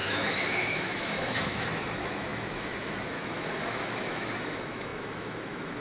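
Automatic bandage rolling and cutting machine running: a steady mechanical noise with a strong hiss. It jumps up suddenly at the start, with a faint rising whine in the first second, and eases off a little about five seconds in.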